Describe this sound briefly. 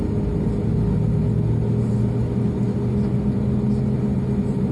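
Pratt & Whitney PW1900G geared turbofan of an Embraer E195-E2 spooling up during engine start, heard from inside the cabin. A low hum with several steady tones that slowly rise in pitch.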